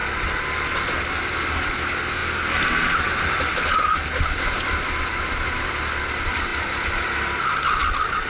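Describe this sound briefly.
Go-kart engine running hard on a racing lap, recorded onboard, its pitch rising and falling as the kart accelerates out of corners and slows into them, over a steady low rumble.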